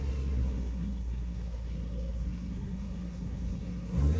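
1978 MGB's 1.8-litre B-series four-cylinder engine ticking over steadily just after a cold start, with the choke still pulled out, running nice and quietly.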